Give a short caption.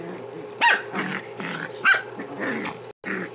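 Two small dogs play-fighting.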